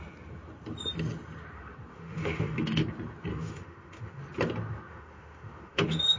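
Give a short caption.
A shovel digging into loose soil and tipping it into a wheelbarrow: a series of separate scrapes and thuds, some with a brief ring.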